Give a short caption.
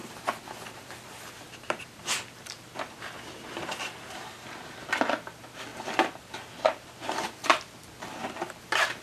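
Miniature dachshund crunching hard Milk-Bone dog biscuits and rummaging in the cardboard box: irregular crunches and crackles throughout.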